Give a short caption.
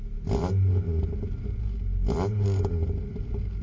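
VW Golf Mk1 Cabriolet's four-cylinder engine revved hard through a Magnaflow stainless-steel exhaust, heard at the tailpipe.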